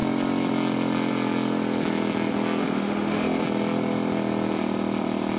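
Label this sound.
model aircraft engine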